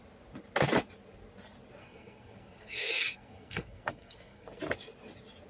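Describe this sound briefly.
Cloth and clothes being handled and folded.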